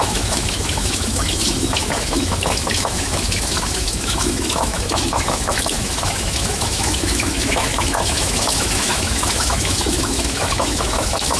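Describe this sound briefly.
Water wheel turning, water trickling and pouring off it in a steady stream.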